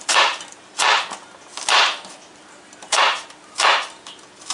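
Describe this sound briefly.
Kitchen knife slicing through an onion onto a wooden cutting board.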